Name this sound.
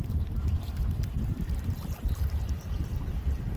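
goose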